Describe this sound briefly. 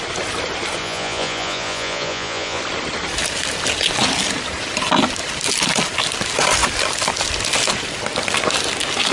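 A creek runs steadily in the background while crisp roasted turkey skin crackles and crunches as it is cut with a knife and torn apart by hand. The crackling comes in bunches.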